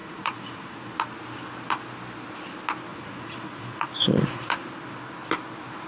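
Stylus tip tapping on a tablet's glass screen seven times at an uneven pace, about one tap a second, while tools and pen colours are selected. A brief low sound comes about two-thirds of the way through.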